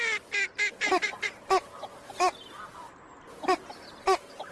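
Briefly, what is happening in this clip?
Female northern shoveler quacking: short quacks in loose groups.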